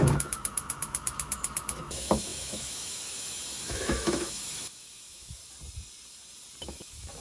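A fast, even run of mechanical clicks, about ten a second, for roughly two seconds, then a steady hiss that cuts off suddenly about four and a half seconds in, followed by a few faint knocks.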